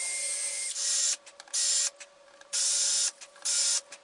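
Cordless drill run in short bursts, about five squeezes of the trigger lasting half a second to a second each, drilling holes into wood.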